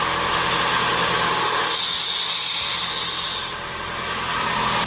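Air hissing out of a car tyre's valve for about two seconds while a tyre inflator's air chuck is pushed on and clamped, over the steady hum of the car's engine idling.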